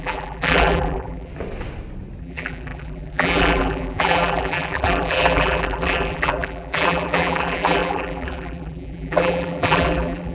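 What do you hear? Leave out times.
Forearms and palms striking the wooden arms and trunk of a Wing Tsun wooden dummy (mook yan jong): an irregular run of sharp wooden knocks and thuds, often two or three in quick succession, each with a short ringing decay.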